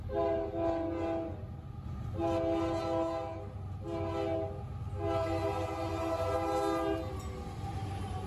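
Union Pacific freight locomotive's air horn sounding in a horn show: four blasts, two long ones, a short one and a longer last one, over the steady low rumble of the approaching diesel locomotives. After the last blast the locomotives pass close by at speed.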